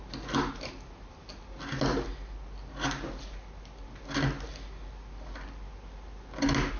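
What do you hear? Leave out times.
Hand carving tool cutting into wood.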